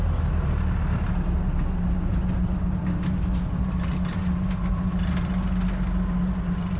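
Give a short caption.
Scania N94UD double-decker bus's diesel engine and drivetrain running as the bus drives, heard from inside the upper deck.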